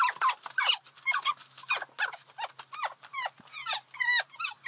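A rapid run of short, high-pitched yelps, about four or five a second, each one falling in pitch.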